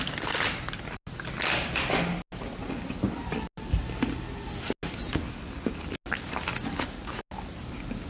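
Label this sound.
paper handling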